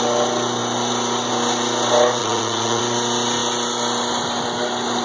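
Electric boat lift motor running with a steady hum as it slowly lowers the boat.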